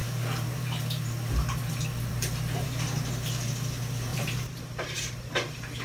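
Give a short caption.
A steady low hum.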